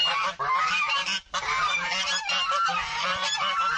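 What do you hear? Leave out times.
A flock of African geese honking continuously, many birds calling over one another with hardly a break.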